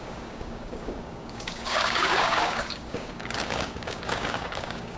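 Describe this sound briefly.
Kitchen prep sounds: a knife cutting napa cabbage on a wooden board, a plastic basin being handled, and stretches of running or pouring water, all with scattered knocks.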